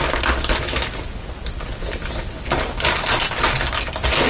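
Clear plastic zip-top bags of soft plastic fishing lures crinkling and rustling as they are handled, in two bouts with a quieter spell in between.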